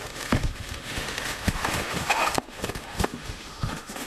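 A cardboard box holding a plunge router being handled and shifted: rubbing and scraping of cardboard with several dull knocks spread through the few seconds.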